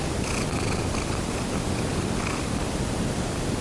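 Domestic cat purring close to the microphone, a steady low rumble, with a few brief higher sounds over it in the first half and again about two and a half seconds in.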